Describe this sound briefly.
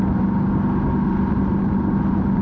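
Yamaha MT-07 parallel-twin motorcycle engine running at a steady cruise, heard from an onboard camera, with wind rushing over the microphone.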